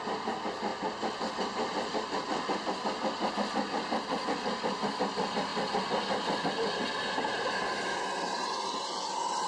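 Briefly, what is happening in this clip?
Saddle-tank steam locomotive working a train towards the listener.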